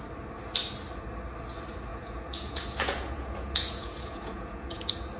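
A few separate light clicks and taps of metal alligator clamps on leads being handled, with a clamp closing onto a battery terminal near the end.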